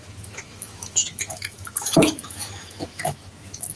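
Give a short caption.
Raw turkey fillet lifted out of a bowl of brine and held over it, brine dripping and trickling back into the bowl, with wet squelching as the meat is handled. A few sharp knocks of the bowl and dish on the countertop.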